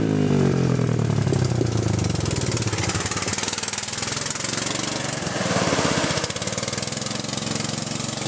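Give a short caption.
Off-road Craftsman LT1000 lawn tractor's Briggs & Stratton 16.5 hp engine running under throttle as it is driven.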